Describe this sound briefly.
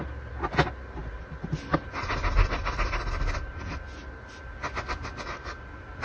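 Paintbrush scratching across a stretched canvas as it lays on acrylic paint, in short bursts of strokes with a few sharp taps in between.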